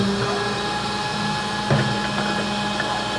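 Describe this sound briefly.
Garbage truck engine running with a steady hum, with a few short knocks as the load is handled.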